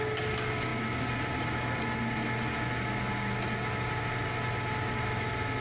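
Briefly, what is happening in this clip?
Vanguard CW61 engine lathe running with a steady hum and whine while its two-speed tailstock handwheel is cranked by hand.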